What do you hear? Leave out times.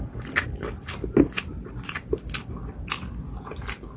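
A person eating rice and fish curry by hand, close to the microphone: chewing with many short, sharp wet clicks.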